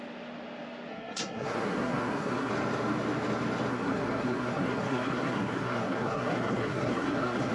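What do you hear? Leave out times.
Benchtop drill press switched on with a click, its motor running steadily while drilling pilot holes in steel.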